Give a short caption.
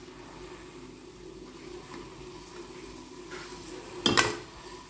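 Spatula and spoon knocking and scraping against a kadhai as a whole tandoori-marinated chicken is turned over in it, over a faint sizzle.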